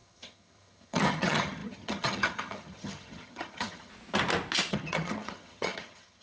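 A door opening sharply about half a second in, then irregular heavy footsteps and thumps on a wooden floor.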